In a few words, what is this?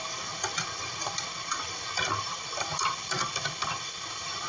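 keyboard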